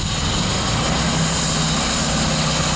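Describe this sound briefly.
13 HP Honda single-cylinder engine of a band sawmill running continuously.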